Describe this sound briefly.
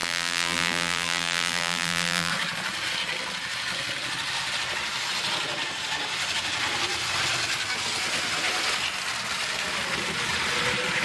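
Model trains running on the layout: a steady rolling noise of wheels and motors on the track.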